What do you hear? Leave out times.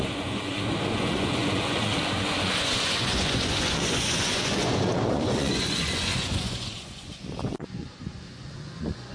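A Daihatsu Taruna SUV's engine running under load as it drives through mud, with scattered low knocks.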